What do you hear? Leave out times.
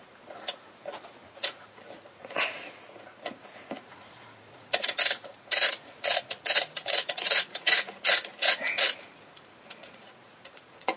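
Hand ratchet wrench clicking in quick runs of strokes.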